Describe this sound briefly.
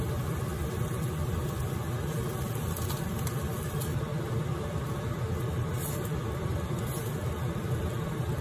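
Chicken wings grilling in a wire basket over an open gas flame.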